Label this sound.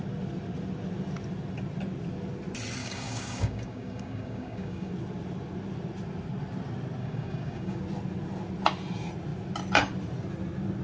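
water tap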